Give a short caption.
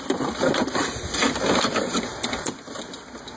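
Wiring-harness plastic connectors and console trim being handled and shifted by hand: irregular rustling with scattered clicks and light knocks.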